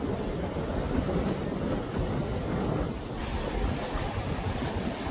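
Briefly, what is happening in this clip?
Wind buffeting the microphone over breaking ocean surf, a loud, dense rush heaviest in the low end.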